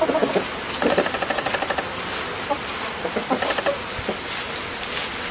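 Chickens clucking softly: short low clucks at the start, a quick run of clucks about a second in, and a few more past the middle.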